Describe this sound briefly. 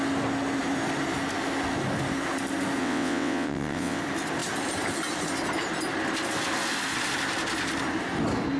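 Shark 1100 hydraulic scrap shear working a bundle of scrap rebar: a steady hydraulic hum under continuous scraping and grinding of steel bars being pressed together.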